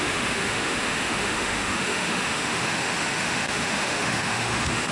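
Steady rushing, hissing water noise, with a few faint ticks in the second half.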